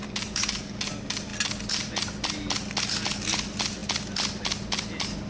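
Metal parts of an MG42/53 machine gun clicking and clacking as it is field-stripped by hand, a quick irregular run of sharp clicks, about four a second.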